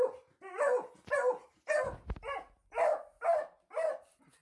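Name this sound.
dog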